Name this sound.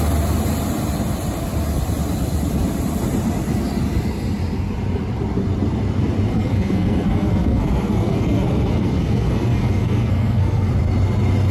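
train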